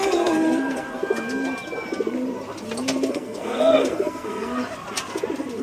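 Domestic pigeons cooing, several overlapping in a repeated low coo, with one louder call about four seconds in.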